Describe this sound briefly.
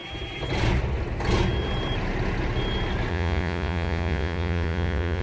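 A 2004 Kenworth W900L's diesel engine, heard from inside the cab, starting up and settling into a steady idle.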